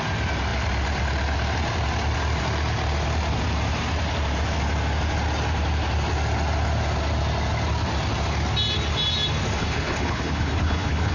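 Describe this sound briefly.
Old tractor engines running as tractors drive slowly past one after another, a steady low rumble.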